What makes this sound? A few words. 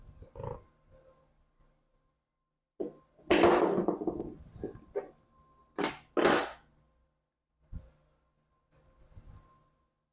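welder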